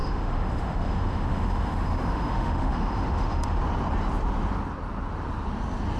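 City street traffic: a steady rumble of passing cars, easing off a little about four and a half seconds in.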